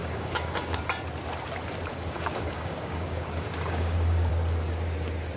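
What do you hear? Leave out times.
Steady rush of water flowing and splashing through concrete trout-farm raceways.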